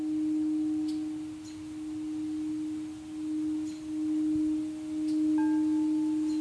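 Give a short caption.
Singing bowls sung by running a mallet around the rim.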